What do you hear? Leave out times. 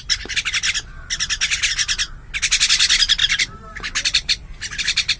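Common mynas giving harsh, raspy begging calls in rapid repeated bursts as they are hand-fed.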